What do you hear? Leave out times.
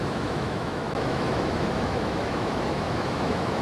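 Ocean surf breaking and washing up the beach.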